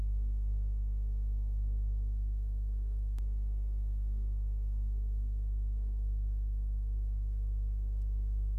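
Loud, steady low electrical hum with a stack of even overtones, like mains hum in the recording. A single faint click comes about three seconds in.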